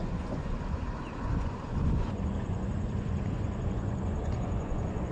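Wind rumbling on the microphone over the noise of traffic from the nearby road, with a brief thump about one and a half seconds in and a steady low hum after it.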